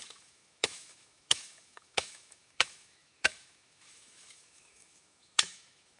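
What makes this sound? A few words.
axe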